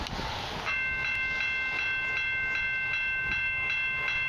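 Railway level-crossing warning bell ringing, starting about a second in and striking steadily about two and a half times a second, signalling an approaching train. Wind noise on the microphone before the bell starts.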